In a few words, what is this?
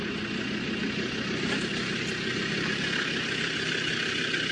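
car engine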